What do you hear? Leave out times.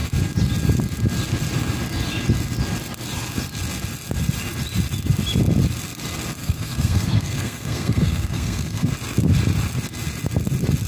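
Stick (arc) welding: the electrode arc crackles and sizzles steadily as the weld is laid. A low rumble underneath swells and fades several times.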